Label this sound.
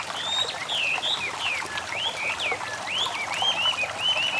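stream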